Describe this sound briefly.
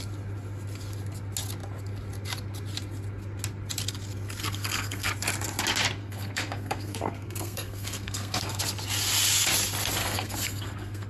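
Hands handling an iPad's paperboard box and paper wrap: a scatter of sharp clicks and taps, a single sharp click, and stretches of paper rustling and tearing as the wrap comes off the tablet. A steady low hum runs underneath.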